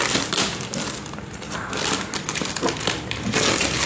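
Thin black plastic mailer bag crinkling and rustling as hands dig into it and pull boxes out, with one sharp crackle about half a second in.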